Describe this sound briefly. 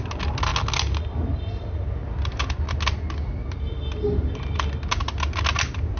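Latch Cube, a plastic 3x3 twisty puzzle, being turned over and over by hand: quick, irregular runs of plastic clicks and clacks. The faces are being twisted to scramble the cube out of a position where most of them are locked.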